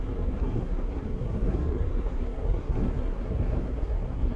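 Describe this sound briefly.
Yamaha Tracer 9 GT's three-cylinder engine running at steady road speed under heavy wind rush on the camera microphone.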